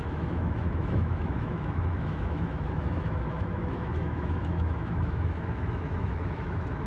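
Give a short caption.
Steady low rumble of engine and road noise heard from inside a taxi cab as it drives.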